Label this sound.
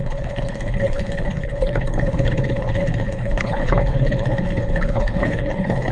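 boat motor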